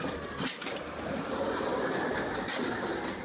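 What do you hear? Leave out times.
Automated side-loader garbage truck raising its lifting arm: the diesel engine runs under hydraulic load.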